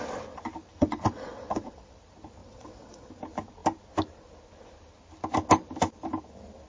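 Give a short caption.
Scattered light clicks and knocks of hands handling electrical cables and fittings at close range, in small clusters.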